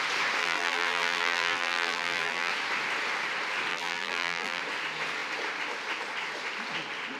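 Lecture-hall audience applauding: dense, steady applause that slowly thins out toward the end.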